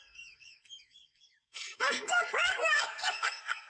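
A person laughing for about two seconds, starting about halfway through, the pitch rising in each short peal. Faint high warbling tones come before it.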